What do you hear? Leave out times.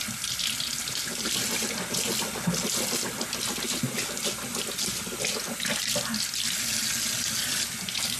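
Bathroom tap running steadily into a sink while someone rinses at it.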